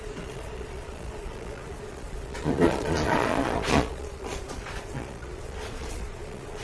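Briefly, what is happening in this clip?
Light scattered clicks and taps of a 3D-printed plastic hive entrance and corrugated plastic tubing being handled and pushed together.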